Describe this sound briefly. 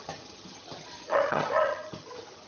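Wooden pestle pounding cooked bananas in a stainless steel pot.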